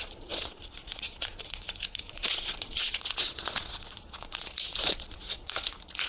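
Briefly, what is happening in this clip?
Plastic wrapper of a heart-shaped lollipop being crinkled and torn open by hand: a continuous run of irregular crackles and rustles.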